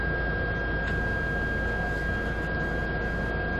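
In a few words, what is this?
electrical hum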